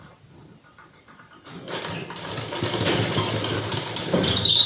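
Domestic sewing machine stitching through layers of cloth. It starts about two seconds in, runs steadily at speed, and stops right at the end.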